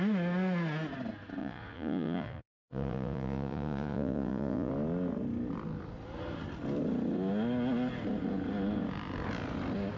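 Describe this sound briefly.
Dirt bike engine revving up and down as it is ridden over rough hill trails, its pitch rising and falling with throttle and gear changes.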